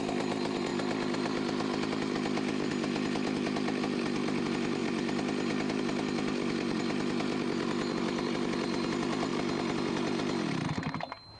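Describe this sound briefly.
Two-stroke chainsaw with a 21-inch bar warm-started without choke.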